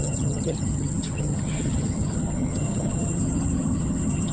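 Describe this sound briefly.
Insects trilling steadily at one high pitch, with a low rumble of wind on the microphone underneath.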